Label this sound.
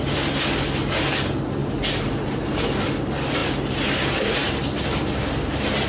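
plastic packaging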